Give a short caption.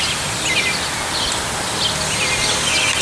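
Birds chirping and singing in many short, high notes over a low steady outdoor rumble.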